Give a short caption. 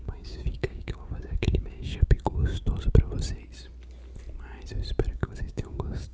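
Close, unintelligible ASMR whispering right at the microphone, broken by many short, sharp clicks.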